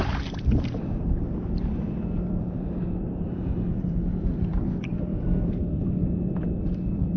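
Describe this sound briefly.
Water sloshing and lapping against a kayak.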